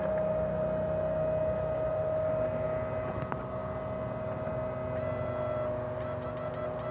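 Electro-fishing inverter running with a steady electrical hum and whine, one clear tone over a low drone. A single sharp click about three seconds in.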